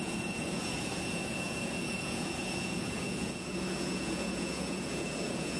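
Jet aircraft turbine running: a steady rushing rumble with a high, steady whine on top.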